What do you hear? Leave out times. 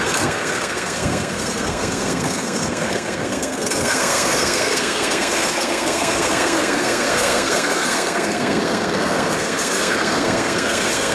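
Loud, steady rush of wind over the microphone mixed with the rumble of a drift trike's hard plastic-sleeved rear wheels rolling and sliding on asphalt at speed downhill.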